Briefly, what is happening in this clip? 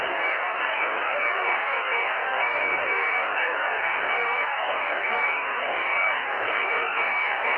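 Morse code (CW) telemetry beacon from the Jugnu cubesat received by radio: a high tone keyed on and off in dots and dashes over steady receiver hiss.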